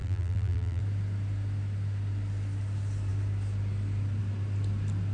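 A steady low hum with an even hiss, and a couple of faint ticks about five seconds in.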